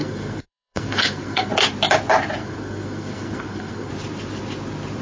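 A quick run of about five sharp clicks and taps, a few tenths of a second apart, from watercolour painting gear being handled at the easel, over a low steady hum. Just before them the sound cuts out dead for a moment.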